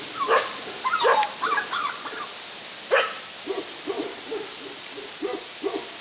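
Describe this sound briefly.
Young Romanian Mioritic shepherd dogs whining and yipping in many short, repeated calls, with a few sharper yelps.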